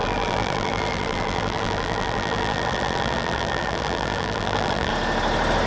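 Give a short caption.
N14 Cummins diesel in a Peterbilt truck running, with a loud, high turbocharger whistle over the engine note.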